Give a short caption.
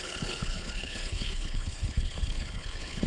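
Steady whir of small motors, with a heavy rumble of wind buffeting the microphone.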